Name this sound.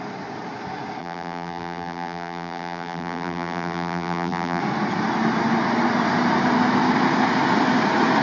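truck engine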